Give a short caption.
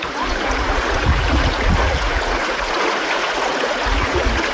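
Steady rush of flowing creek water.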